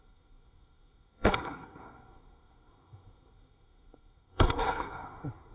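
Two shots from a Browning Maxus semi-automatic 12-gauge shotgun, about three seconds apart, each sharp crack followed by an echo that rolls off over about a second.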